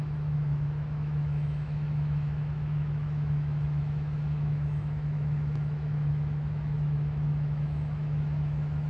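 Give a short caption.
New Holland combine harvester running steadily while harvesting wheat: a constant low drone with one unchanging hum.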